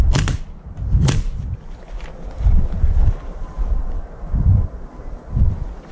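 Two sharp airsoft pistol shots about a second apart, with low thumps of movement and footsteps between and after them.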